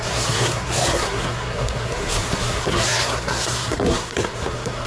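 Long cardboard box holding a roll of window tint film being handled and opened: irregular rustling and scraping, with a sharp knock about four seconds in, over a steady low hum.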